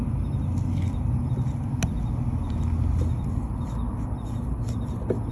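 Small clicks and rubbing of gloved hands and a thin blade working the plastic locking tabs of a dishwasher wash pump housing, with one sharper click about one and a half seconds in, over a low steady hum.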